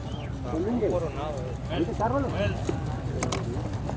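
Horses' hooves on a dirt track as two racehorses walk past, under faint background voices of people talking.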